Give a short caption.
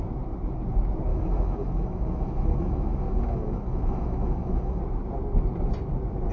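Car driving noise picked up by a dashcam: a steady low road-and-engine rumble with occasional light knocks.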